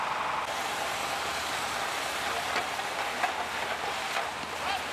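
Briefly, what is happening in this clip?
Fire engines running at a fire scene: a steady engine and pump hum with a held whine, changing abruptly several times as the shot changes.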